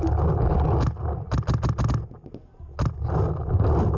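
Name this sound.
paintball marker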